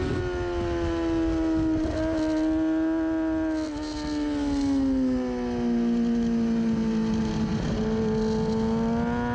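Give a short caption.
Racing motorcycle engine at speed, heard from on board.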